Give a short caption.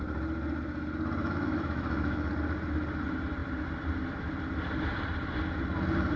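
Honda NC750X DCT's parallel-twin engine running at low speed as the motorcycle rides through town streets, heard from on the bike.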